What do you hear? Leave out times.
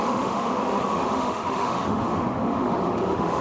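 Steady rush of air over the onboard microphone of an RC sailplane in gliding flight: an even, dull noise with little treble that does not let up.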